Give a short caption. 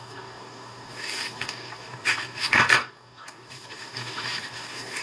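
Handling of clear plastic kit parts on a tabletop.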